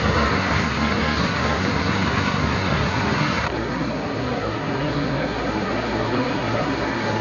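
Asphalt distributor truck's engine running, with a loud hiss from its spray bar laying down binder. About halfway through the hiss cuts off, leaving a steadier, quieter machine engine hum.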